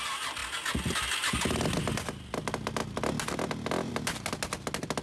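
Suzuki LTZ 400 quad's single-cylinder four-stroke engine starting up. A few heavy, uneven bursts come first, then it settles into rapid firing about two seconds in, running with a wavering, uneven beat. The roughness is taken for an air-fuel mixture or carburetor problem.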